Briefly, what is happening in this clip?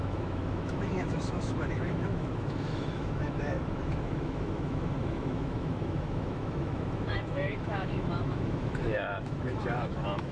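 Steady rumble of a car's engine and tyres inside the cabin while climbing a winding mountain road, with faint, indistinct voices now and then.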